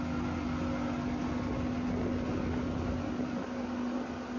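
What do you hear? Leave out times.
Motorboat engine running steadily with the boat under way, a loud constant hum.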